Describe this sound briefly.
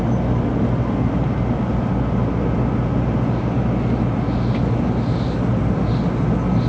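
Shinkansen bullet train running at speed, heard from inside the passenger car: a steady rush of running noise over a constant low hum.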